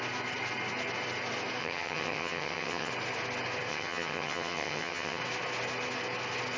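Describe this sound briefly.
Centre lathe starting up.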